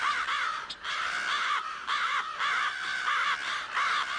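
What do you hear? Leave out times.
Crows cawing.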